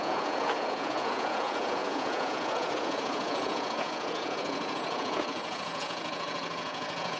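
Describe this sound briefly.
Bamboo train (norry) running along the rails, driven by its small engine: a steady engine drone mixed with rattling from the bamboo platform and wheels and with rushing air, and an occasional click.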